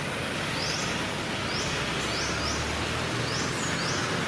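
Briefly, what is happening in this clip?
Outdoor forest ambience.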